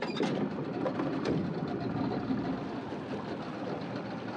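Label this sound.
outboard motor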